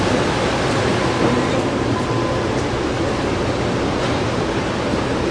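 Steady, even background noise, a hiss with a low rumble, with no distinct events.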